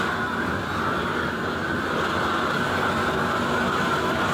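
Propane roofing torch burning with a steady, loud hiss as its flame melts a modified-bitumen cap sheet along the seam for torch-down.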